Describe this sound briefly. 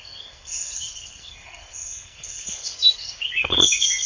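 Woodland birds singing, many short high chirps and trills.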